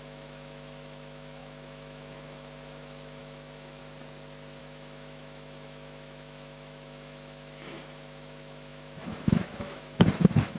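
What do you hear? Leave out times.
Steady electrical mains hum from the sound system.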